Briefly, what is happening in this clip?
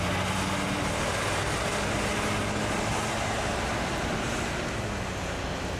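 Airliner engines on an airport runway.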